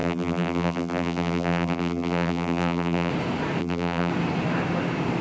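Long Island Rail Road M7 electric multiple-unit train at the platform, giving off a steady hum with a low tone and no change in level.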